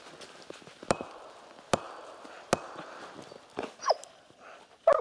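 Three sharp knocks a little under a second apart, then two short animal cries that fall in pitch, the second one loudest.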